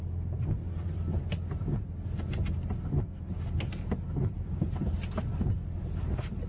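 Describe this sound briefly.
Car running, heard from inside the cabin: a steady low drone of engine and road noise.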